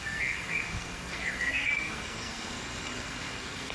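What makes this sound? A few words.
bird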